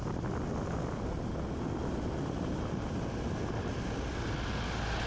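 Steady loud rush of wind buffeting the microphone of a camera riding on a moving bicycle.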